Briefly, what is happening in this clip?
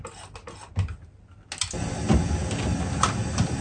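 Top-loading washing machine being started.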